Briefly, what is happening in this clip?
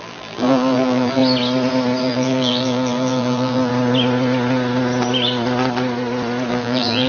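Flying insect buzzing.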